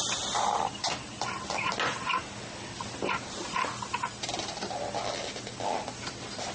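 Marker squeaking and clicking on paper as lines are drawn: short, irregular ticks, with soft scratchy strokes in between.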